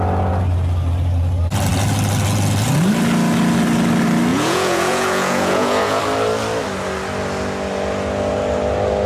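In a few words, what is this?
truck engine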